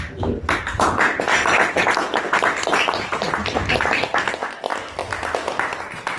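A small audience applauding, a dense patter of hand claps that dies away near the end.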